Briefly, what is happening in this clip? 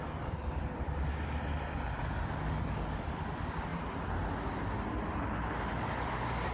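City street traffic: a steady low hum of vehicle engines and tyres on the road.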